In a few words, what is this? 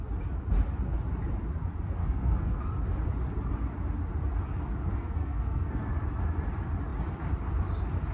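subway train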